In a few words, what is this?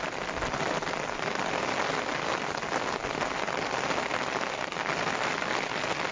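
rain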